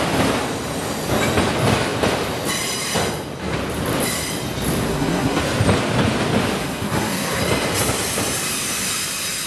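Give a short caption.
Freight cars of a slow CSX freight train rolling over a railroad track crossing: the wheels knock out an uneven run of clacks, with thin high steel-wheel squeal running through.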